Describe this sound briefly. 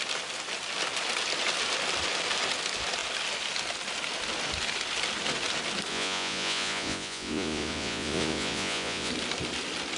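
Heavy wintry precipitation pelting down.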